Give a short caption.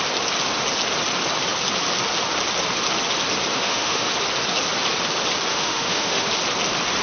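Steady rain falling on rose bushes and a paved path, an even hiss without a break.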